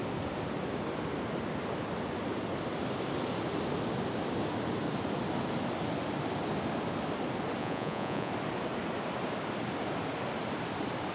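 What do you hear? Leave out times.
Ocean surf breaking and washing up a sandy beach.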